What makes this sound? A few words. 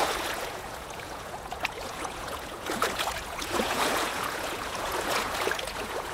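boat water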